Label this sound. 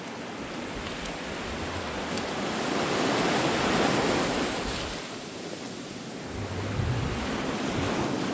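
ocean waves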